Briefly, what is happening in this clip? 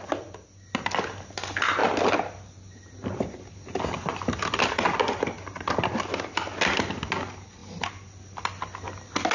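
Hands handling a fabric storage box and lifting hard plastic toy accessories out of it. Irregular rustling and crinkling comes in bursts, with light clacks and knocks of plastic.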